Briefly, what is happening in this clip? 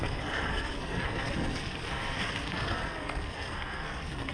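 Wind buffeting the action camera's microphone on a mountain bike riding woodland singletrack, with the tyres rolling over dirt and leaves. Scattered small clicks and rattles from the bike on the bumpy trail.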